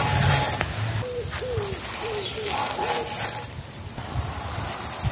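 A pigeon cooing faintly: a run of five or six short notes, each rising and falling, between about one and three seconds in.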